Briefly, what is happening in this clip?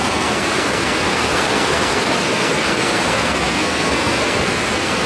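Steady rushing noise of a large waterfall, even and unchanging throughout.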